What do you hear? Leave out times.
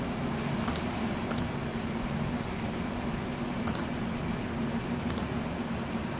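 Computer mouse and keyboard clicking: about a dozen short, sharp clicks at irregular intervals, some in quick pairs, as an online randomizer is set up. A faint steady hum sits under them.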